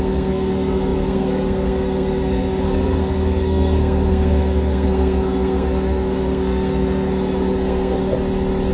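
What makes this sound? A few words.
machine hum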